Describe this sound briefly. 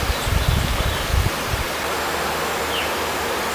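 Shallow stream flowing over a gravel bed: a steady rush of running water.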